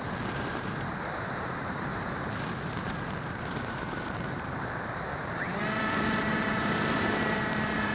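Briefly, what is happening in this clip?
Wind rushing over the onboard camera of an RC floater jet model plane in flight.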